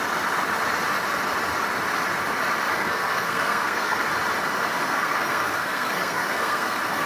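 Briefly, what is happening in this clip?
Kovea Booster +1 multifuel camping stove burning with a steady hiss under a pot of water.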